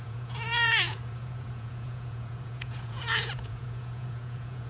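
Domestic cat meowing twice: a loud, drawn-out meow about half a second in, then a shorter, fainter meow about three seconds in.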